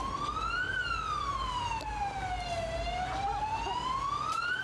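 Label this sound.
siren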